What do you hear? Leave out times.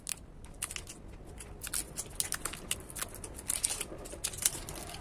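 Thin plastic packaging on a new lipstick crinkling and tearing as it is peeled off by hand, with small sharp clicks.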